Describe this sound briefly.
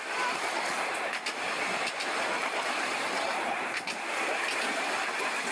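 Electric tram running along its track: a steady rumble and rattle of steel wheels on the rails, with occasional sharp clicks.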